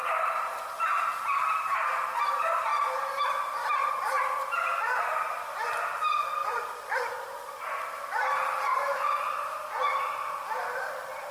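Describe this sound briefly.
A pack of deer hounds in full cry.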